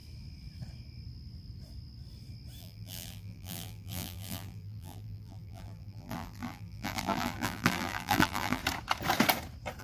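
Footsteps and scuffing on a rocky dirt trail, sparse at first, then a denser stretch of loud crunching on gravel for a couple of seconds near the end.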